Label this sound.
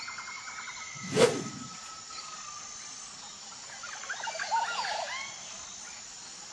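nature ambience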